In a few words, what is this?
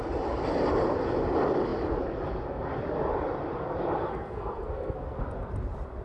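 jet engine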